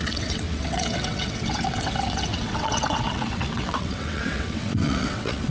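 Beer poured from a brown glass bottle into a glass, glugging and fizzing as the glass fills and a foamy head forms. A single thump comes about four and a half seconds in.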